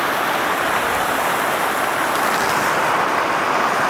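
Fast, shallow mountain river rushing over rocks in white-water rapids: a steady, even rushing noise.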